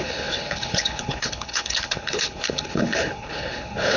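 Clear hard-plastic action-camera case and camera handled in the hands: a run of short sharp plastic clicks and clacks, with the sharpest one near the end.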